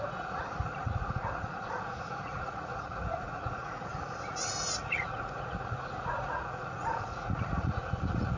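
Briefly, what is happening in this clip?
Golden-headed cisticola singing.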